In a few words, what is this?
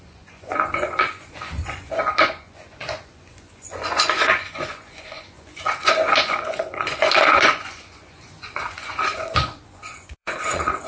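cat toy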